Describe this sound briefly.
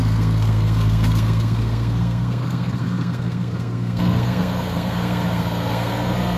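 Old Ford tractor engine running steadily under load while pulling a rotary tiller through the soil.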